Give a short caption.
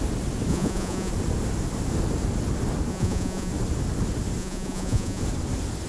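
Strong wind blowing through a bamboo forest: a steady, deep rushing noise.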